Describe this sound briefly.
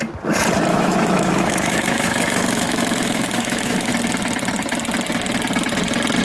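1978 Chrysler 9.9 hp two-stroke outboard starting from cold: a sharp click.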